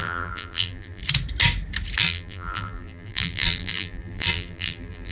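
Small metal tools of a Toggle Tools Mini multi-tool being slid and toggled in and out by hand, giving a string of irregular sharp clicks, some in quick pairs. The mechanism is malfunctioning, its tools coming off their track.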